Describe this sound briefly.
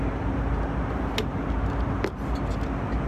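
Steady airliner cabin noise: an even rush of engine and airflow with a constant low hum.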